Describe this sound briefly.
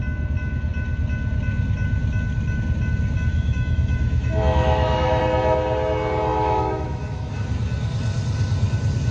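Approaching freight train's diesel locomotive sounding its multi-chime air horn in long blasts.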